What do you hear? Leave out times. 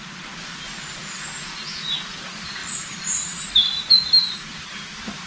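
Small birds chirping in short groups of calls over faint steady outdoor background noise.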